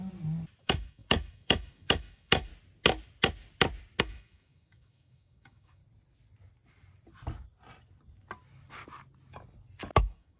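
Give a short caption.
A machete chopping a wooden stick against a wooden block.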